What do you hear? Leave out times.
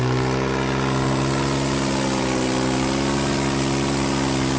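John Deere tractor's diesel engine working hard under load, running steadily.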